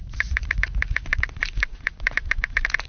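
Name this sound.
clicks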